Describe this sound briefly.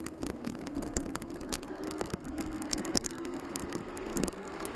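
Raindrops tapping irregularly on a car's windshield and roof, over a faint steady hum.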